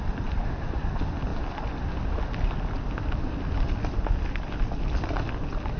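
Wind rumbling on a helmet-mounted camera's microphone as a mountain bike rolls down a dirt trail, with scattered sharp clicks and rattles from the bike and tyres over the ground.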